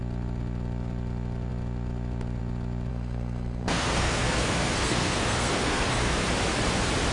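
Analog FPV video receiver's audio channel carrying a steady low electrical hum, which about three and a half seconds in cuts abruptly to loud, steady hiss of static. The static is the receiver's no-signal noise: the video link from the drone has been lost.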